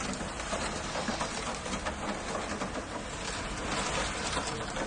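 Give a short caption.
Hailstones pattering against a window pane: a dense, steady rattle of many small impacts on glass, swelling now and then into brief heavier flurries.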